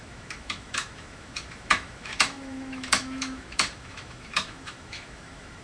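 Small precision screwdriver working screws out of a motherboard's metal M.2 heatsink cover: a dozen or so light, irregular metallic clicks and ticks, with a brief low hum near the middle.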